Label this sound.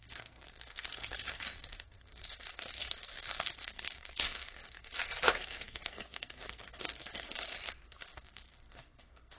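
card pack wrapper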